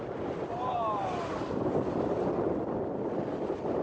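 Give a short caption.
Bow wave of a moving vessel rushing and splashing along the hull, with wind buffeting the microphone: a steady loud rush that swells and eases slightly.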